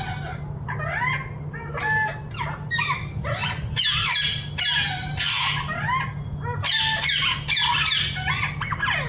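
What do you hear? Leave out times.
Rose-ringed parakeets squawking.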